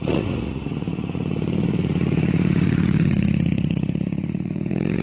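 Motorcycle engine running with a pulsing beat, growing louder about three seconds in, then rising in pitch near the end as it revs up.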